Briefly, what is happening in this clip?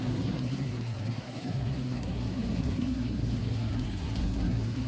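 Twin-turbo 2007 Chevrolet truck engine on a chassis dyno winding down after a pull.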